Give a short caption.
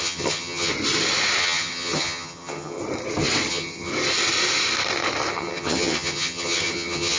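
A new car sponge squeezed again and again in thick soapy foam.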